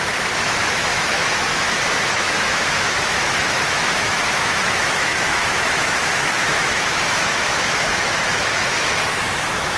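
Steady rushing of flowing water, an even hiss with no rhythm or clacking.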